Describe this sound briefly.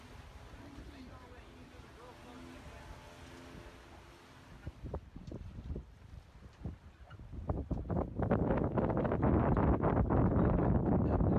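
Wind buffeting the microphone aboard a sailing schooner, over water rushing past the hull.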